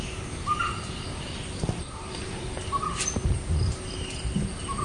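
Outdoor natural ambience with short chirps every second or two and fainter higher calls, over a few low bumps.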